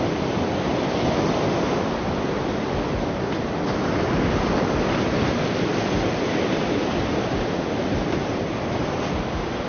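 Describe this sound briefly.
Ocean surf washing onto a sandy beach: a steady rush of breaking waves that swells and eases.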